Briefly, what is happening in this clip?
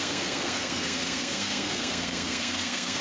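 Diesel engines of demolition excavators running steadily under load, mixed with the grinding and crunching of hydraulic demolition jaws breaking up reinforced concrete.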